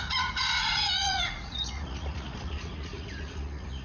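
A rooster crowing once, a call of about a second and a half that drops in pitch at its end. Small birds chirp faintly after it.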